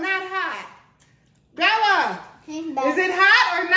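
Only speech: excited, high-pitched voices of a woman and children talking, with a short silence about a second in.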